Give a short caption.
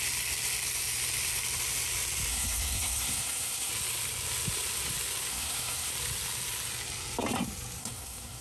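Beef burger patties sizzling steadily on the grate of a small Weber charcoal grill.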